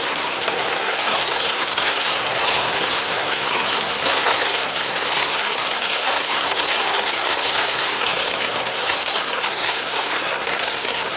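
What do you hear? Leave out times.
Heavy rain hitting a moving car's windshield and body, mixed with tyre hiss on the wet road, heard from inside the cabin; a faint steady hum runs underneath.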